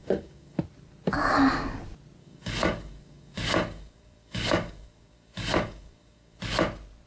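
Kitchen knife chopping on a cutting board: five sharp strokes about a second apart, after a few light clicks and a short noisy stretch in the first two seconds.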